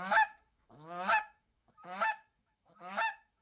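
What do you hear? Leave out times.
Goose honking.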